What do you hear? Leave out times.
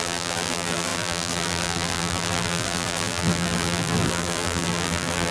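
Steady rain falling, with low rolls of thunder several times.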